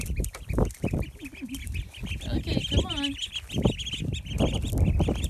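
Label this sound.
duckling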